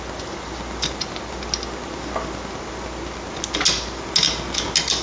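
Light clicks and taps of small screws and spacers being fitted by hand onto a 3D printer's extruder and all-metal hotend heat sink: a few faint ticks, then a quick run of sharper clicks starting about three and a half seconds in.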